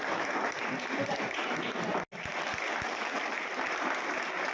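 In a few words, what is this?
applause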